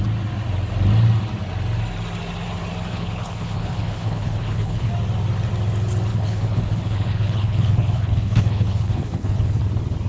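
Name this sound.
car engine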